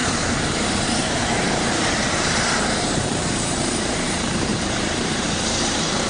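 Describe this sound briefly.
Helicopter turbines and rotors running steadily on the ground, a loud, dense whine-and-rush with a fast low throb from the blades.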